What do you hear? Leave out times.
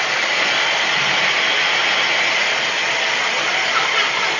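Hair dryer blowing steadily.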